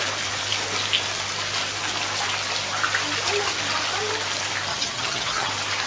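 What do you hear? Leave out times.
A crowded mass of lele catfish thrashing in shallow water, making a steady, irregular patter of small splashes and slaps.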